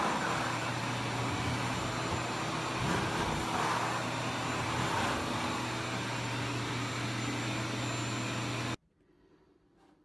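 Vacuum motor running steadily while a scraper blade taped to its wand scrapes popcorn texture off a ceiling. It cuts off suddenly about eight and a half seconds in.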